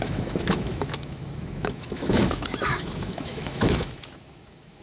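Toyota Land Cruiser 100 crawling over rocks on a rough off-road track: a low engine rumble with repeated knocks and clunks from the body and suspension, the two loudest about two and a half and four seconds in.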